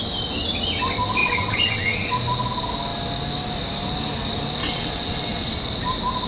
種瓜路, 埔里鎮桃米里 - Morning in the mountain
Early morning, Bird calls, Morning in the mountain
Zoom H2n MS+XY